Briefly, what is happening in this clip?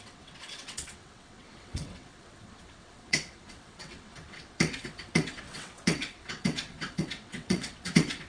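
Temco hand-pumped hydraulic crimper squeezing a lug onto 4/0 copper cable.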